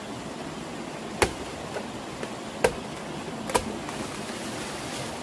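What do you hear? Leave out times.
A blade chopping at the base of a young bamboo shoot.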